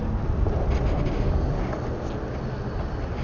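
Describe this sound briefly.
Steady wind rush and rolling tyre noise from a Super73 R-Series electric bike being ridden over pavement, with a few faint ticks.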